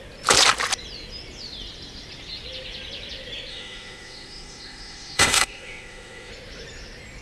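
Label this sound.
sticky notes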